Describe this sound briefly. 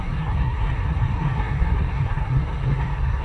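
Gyroplane engine and propeller running steadily, heard loud and close.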